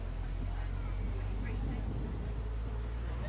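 Open-top bus on the move: a steady low rumble of its engine mixed with wind buffeting the microphone.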